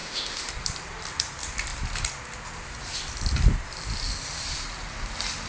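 Small plastic packet rustling and tiny resin diamond-painting drills clicking and pattering as they are poured into a plastic tray, faint, with a soft low bump about three seconds in.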